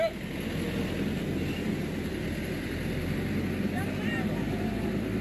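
A motor vehicle running nearby: a low, steady rumble that grows louder through the middle and eases off near the end.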